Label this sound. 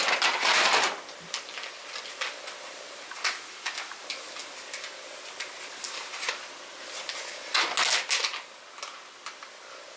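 plastic bag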